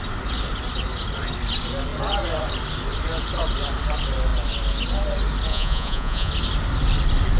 Schopenhauerstraße, Weimar, Germany - Man and Nature
*Listen with headphones for best acoustic results.
An acoustic demonstration of urban design and planning involving natural installations. This place has been designed with tress on the periphery with dotted trees and quadratic floral-scapes in the forecourt which makes it noticeably vibrant with bird life.
Major city arrivals and transits take place here. Stereo field is vivid and easily distinguishable.
Recording and monitoring gear: Zoom F4 Field Recorder, LOM MikroUsi Pro, Beyerdynamic DT 770 PRO/ DT 1990 PRO.